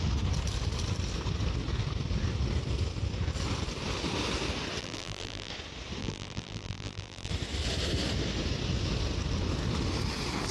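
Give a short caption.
Wind buffeting the microphone over the hiss of ocean surf breaking on rocks.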